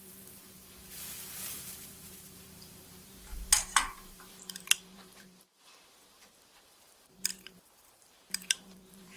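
Steady low electrical hum with scattered short, sharp clicks and soft wet taps, the loudest a close pair about three and a half seconds in; the hum drops out for a couple of seconds about five and a half seconds in.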